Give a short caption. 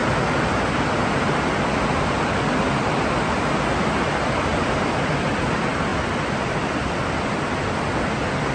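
Heavy rain falling on a metal barn roof.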